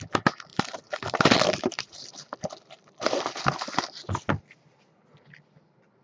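Plastic shrink wrap crinkling and tearing as it is stripped off a sealed trading-card box, in two dense stretches of crackling with sharp clicks between, stopping a little over a second before the end.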